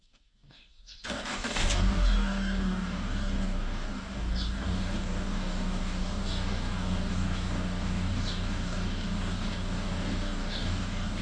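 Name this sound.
car engine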